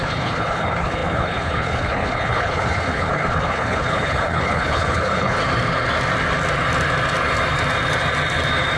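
Sound-equipped Atlas Santa Fe GE U28CG model diesel locomotives passing, their Soundtraxx Tsunami2 decoders playing diesel engine sound through Scale Sound Systems speakers, along with the train's wheels rolling on the track. The sound grows slowly louder as the locomotives come by.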